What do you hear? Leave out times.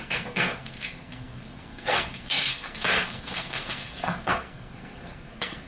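Hands handling a hockey card box: sliding it out of its cardboard sleeve and opening it, with irregular rustles, scrapes and small knocks.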